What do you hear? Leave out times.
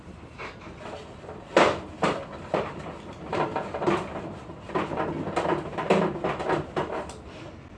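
Plastic and metal parts of a Lavazza Espresso Point EP 2100 espresso machine being handled and wiped during cleaning: irregular clunks and knocks with stretches of scraping and rustling.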